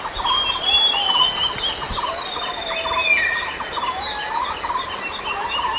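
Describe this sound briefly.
A chorus of wild birds calling and singing together.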